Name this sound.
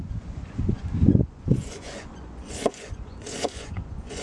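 knife chopping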